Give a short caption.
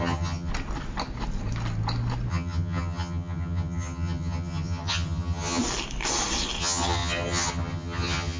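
Close-miked chewing and crunching of a mouthful of Big Mac roll with lettuce, avocado and tomato, wet crunches all through.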